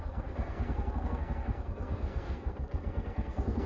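Yamaha XT660Z Ténéré's single-cylinder engine idling with a quick, uneven pulsing beat.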